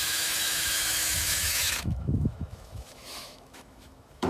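Cordless drill with a 5/16 nut-driver bit running for about two and a half seconds as it drives a hose-clamp screw tight, its pitch dropping just before it stops. A few soft knocks follow, then a sharp knock near the end.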